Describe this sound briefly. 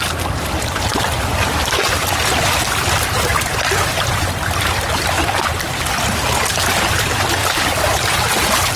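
Small waves lapping and trickling against the rocks of a seawall, quiet and steady, with scattered faint clicks and taps.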